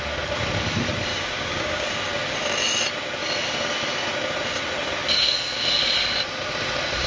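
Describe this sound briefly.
Wood lathe motor running steadily while a hand chisel scrapes the spinning wood, with a few short louder scraping cuts.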